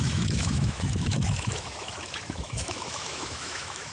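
Shallow water sloshing and splashing around a mesh net bag of small fish. The sound is loud and irregular for the first second or so, then settles to a quieter wash with scattered light clicks.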